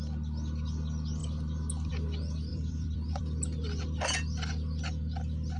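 Small birds chirping over a steady low hum. About four seconds in there is a sharp double click.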